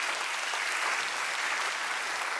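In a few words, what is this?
applause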